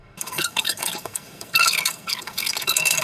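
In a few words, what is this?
impact wrench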